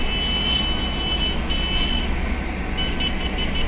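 Steady engine and tyre road noise of a car being driven, heard from on board. A thin high tone runs over it, breaks off about two seconds in, and comes back near the end as quick repeated beeps.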